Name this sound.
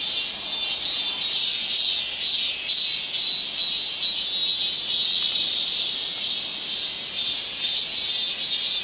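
cicada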